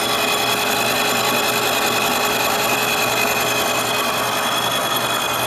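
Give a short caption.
Carbide-insert face mill on a Kearney & Trecker milling machine taking a 20-thousandths-deep cut across a cast iron straight edge: a steady machining noise with several ringing tones.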